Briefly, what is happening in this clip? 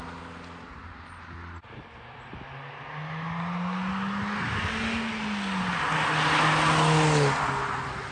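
2020 Toyota Corolla hatchback's four-cylinder engine through a Remark cat-back exhaust, driven past hard in a few separate passes.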